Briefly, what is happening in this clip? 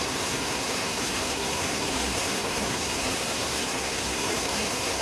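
Truck-mounted sawmill running steadily, its engine and saw going without a break as coconut-wood planks are fed through and cut.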